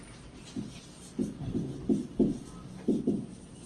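Dry-erase marker writing on a whiteboard: a quick series of short strokes, starting about a second in.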